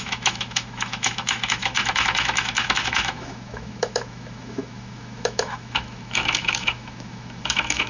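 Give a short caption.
Typing on a 1992 Chicony 5191 keyboard with vintage Cherry MX Blue clicky switches and thin ABS keycaps.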